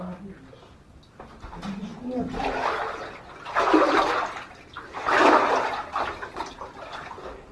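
Footsteps sloshing through shallow water on a mine tunnel floor, in three or four separate surges of splashing each about a second long, after a faint low murmur near the start.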